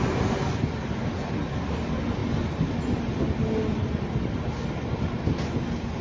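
Shatabdi Express passenger train moving slowly out of the station, heard from aboard: a steady rumble of wheels on rails, with a sharp click near the end.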